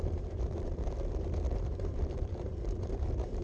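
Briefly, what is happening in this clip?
Steady wind rushing over the microphone of a camera on a moving bicycle's handlebars, heaviest in the bass, with the bike rolling along underneath.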